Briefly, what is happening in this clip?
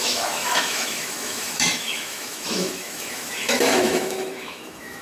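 Pots, pans and cooking utensils clattering: a few separate sharp clinks and knocks.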